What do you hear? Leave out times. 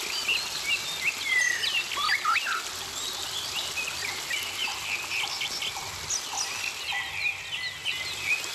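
Stream water trickling steadily over a small cascade of stones, with birds chirping.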